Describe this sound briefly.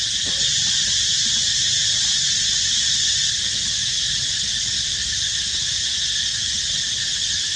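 A steady chorus of insects droning at several high pitches at once, unbroken throughout, over a faint low rumble.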